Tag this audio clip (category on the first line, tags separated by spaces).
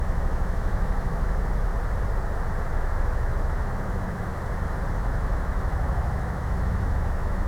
Soundscapes > Nature
raspberry-pi phenological-recording alice-holt-forest natural-soundscape soundscape meadow field-recording nature